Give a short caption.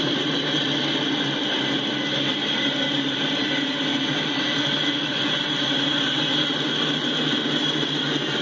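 Freight cars of a passing train rolling by at speed: steady wheel-on-rail rumble with a high ringing tone on top.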